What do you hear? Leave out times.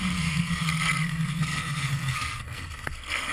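Snowboard sliding and scraping over packed snow on a run.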